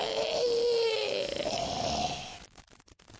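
A person's drawn-out vocal sound, continuing a laugh, held on one wavering pitch and fading out about two seconds in. Then faint hiss with scattered clicks.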